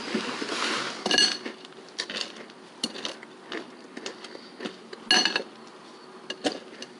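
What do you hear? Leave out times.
Metal spoon clinking against a ceramic cereal bowl while eating cereal. About a dozen irregular sharp clinks, each with a brief ring.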